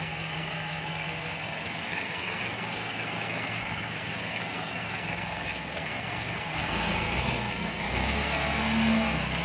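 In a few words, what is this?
forklift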